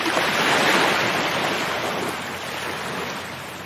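A rushing noise like surf or wind, starting suddenly, loudest about a second in, then slowly easing.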